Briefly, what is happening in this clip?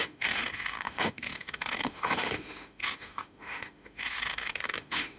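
Glossy photo-paper cutouts and a photo card handled on a journal page: crisp rustling, scraping and small clicks in short irregular bursts.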